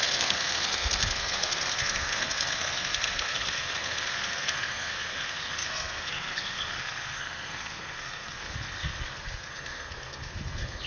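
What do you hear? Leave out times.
G-scale model ALCO diesel train running along garden railway track, its wheels rolling on the rails.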